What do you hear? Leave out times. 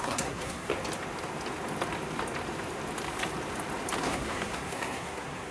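Torrential rain falling in a steady hiss, with frequent sharp ticks of individual drops striking close by.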